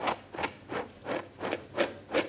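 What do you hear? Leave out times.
Dog grooming brush stroked quickly and steadily over a thick faux-fur pad.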